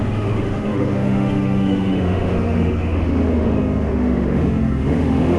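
Motorcycle engine running under way, loud and close. Its pitch shifts about one and a half seconds in and starts to climb again near the end as the bike accelerates.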